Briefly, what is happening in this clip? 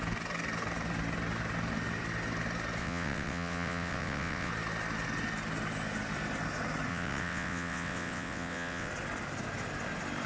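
Bell medium turbine helicopter running on the ground with its rotor turning after touchdown: a steady low rotor hum under a high turbine whine that slowly falls in pitch.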